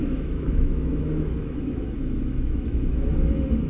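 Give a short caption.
Mini Cooper S engine with a Works exhaust, heard from inside the cabin, pulling hard at track speed over loud road and tyre rumble.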